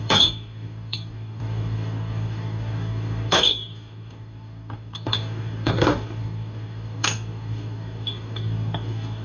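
Hammer blows on metal pipe flanges resting on a wooden block: two sharp strikes with a short metallic ring, a quick cluster of knocks and one more blow, then lighter clinks as the flanges are handled. A steady low hum runs underneath.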